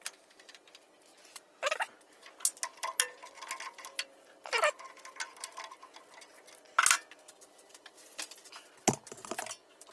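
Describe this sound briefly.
Scattered metal clicks, clanks and rattles of hand work on a combination lathe-mill as an axle is set up in it and the chuck and handwheels are worked, with a few louder knocks.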